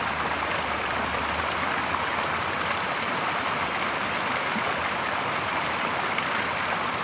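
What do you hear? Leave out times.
Clear spring-fed stream water splashing steadily where a small cascade spills over a low stone ledge into a shallow pool, an even, unbroken rush of running water.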